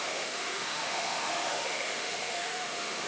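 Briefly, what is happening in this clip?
Handheld blow dryer running steadily, an even whoosh of air, as a section of curly natural hair is blown out straight.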